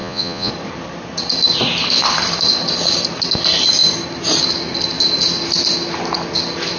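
Meerkat chittering: a rapid run of high chirps and clicks that starts about a second in, with a few short falling squeaks.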